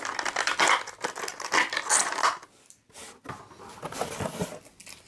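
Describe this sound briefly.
Clear plastic packaging crinkling and rustling as a Funko Pocket Pop keychain is worked out of it by hand.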